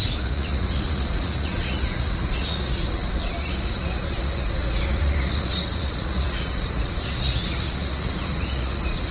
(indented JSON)
{
  "title": "金龍湖, 汐止區, New Taipei City - Morning at the lake",
  "date": "2012-07-16 05:59:00",
  "description": "Early in the morning, Morning at the lakes\nBinaural recordings, Sony PCM D50",
  "latitude": "25.07",
  "longitude": "121.63",
  "altitude": "14",
  "timezone": "Asia/Taipei"
}